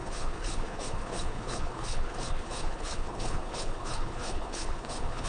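A damp baby wipe scrubbed back and forth over a marker swatch on watercolour paper, about four strokes a second, to lift the water-based brush-marker ink. The colour lifts less than she hoped, a sign the ink is not very water-soluble.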